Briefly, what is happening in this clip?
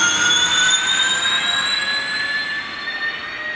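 Audi S1 Hoonitron's electric drivetrain whining at high pitch as the car drives up the hill.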